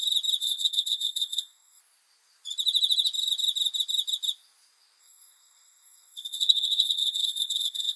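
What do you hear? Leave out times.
Cricket chirping.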